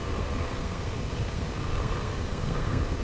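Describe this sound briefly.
Steady hiss and low rumble of an open voice-over microphone, with no distinct events.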